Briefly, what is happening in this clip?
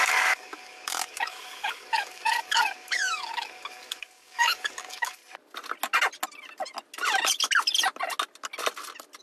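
Steady background hiss with a faint high whine, and light clicks of a spoon, bowl and plates.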